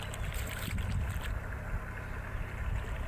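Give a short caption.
Small engine of a rice transplanter running steadily, a low hum.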